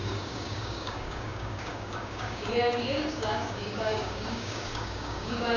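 A voice speaking faintly, with a steady low hum underneath.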